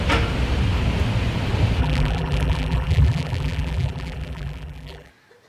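Audience applauding, a dense steady clatter that fades away about four to five seconds in.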